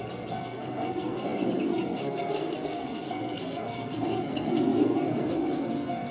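Wild birds chirping rapidly in many quick calls, busiest about two to three seconds in, over a low outdoor rumble. A mid-pitched tone pulses on and off throughout.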